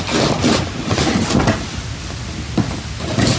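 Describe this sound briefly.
Pocket knife slitting the packing tape on a cardboard box, with the box shifting and rubbing: a series of short, irregular scrapes and a few light knocks.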